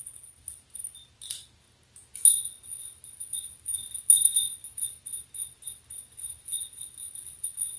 Sound effects > Objects / House appliances
The clinging and jingling of keys.